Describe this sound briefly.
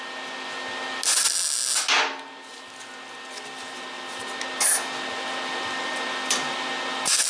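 MIG welder laying short stitch welds along the seam of a steel fender patch panel.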